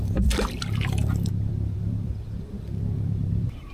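Steady low hum of a small motor, with a couple of knocks about half a second in, cutting off suddenly about three and a half seconds in.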